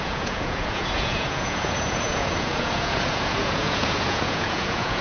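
Steady city street noise from road traffic: an even hiss with no single vehicle standing out. A faint high tone is heard briefly about two seconds in.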